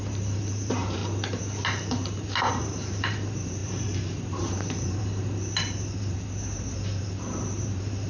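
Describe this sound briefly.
Hands pressing and turning a ball of oiled dough in a white bowl, with a few sharp clinks against the bowl.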